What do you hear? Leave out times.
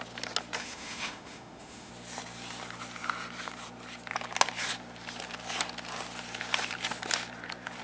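Pages of a lined paper notepad being flipped and riffled by hand: irregular papery rustles with sharp flicks, in bursts with short pauses.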